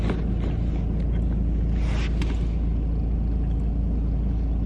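Steady low rumble of a car, heard from inside the cabin, with a few light rustles near the start and about two seconds in.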